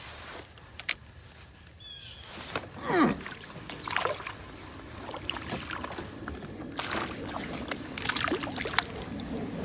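Splashing water as a small hooked bass is played at the surface and reeled in to a small boat, with scattered clicks and knocks from the baitcasting reel and boat.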